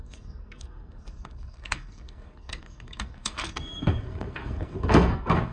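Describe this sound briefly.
A door being worked: scattered clicks and knocks of its handle and latch.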